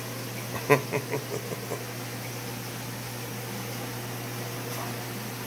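Steady low hum of running reef-aquarium equipment. About half a second in, a short run of about six quick pulses, the first loud and the rest fading away within about a second.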